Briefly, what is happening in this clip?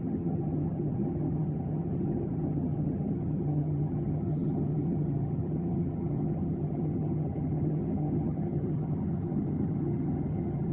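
Steady drone of a jet airliner in flight, heard inside the cabin: engine and airflow noise, deep and unchanging.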